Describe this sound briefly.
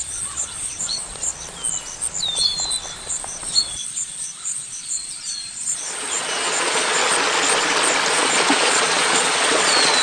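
An insect chirping steadily at a high pitch in quick even pulses.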